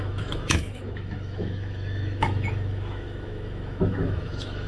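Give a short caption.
A fishing boat's machinery humming steadily, with a few sharp knocks and clatters on the deck.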